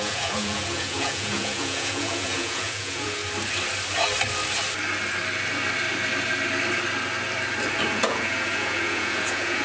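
Pancake batter sizzling in butter in a hot non-stick frying pan on a gas hob, a steady hiss that thins about five seconds in, with a few faint knocks.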